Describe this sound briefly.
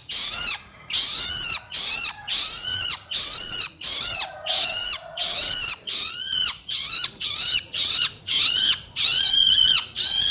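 Juvenile long-tailed shrike (cendet) giving its begging call (loloan).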